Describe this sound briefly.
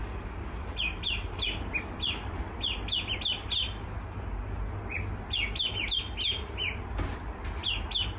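Ducklings peeping.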